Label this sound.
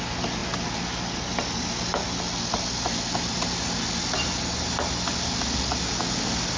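knife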